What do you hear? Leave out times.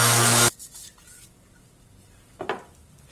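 Random orbital sander running steadily while sanding a cedar box, a loud even whir with a low motor hum.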